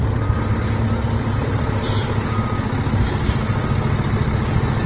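Heavy rescue fire truck's diesel engine running as it backs up, its reverse alarm beeping about once a second. Two short hisses of air from the brakes about two and three seconds in.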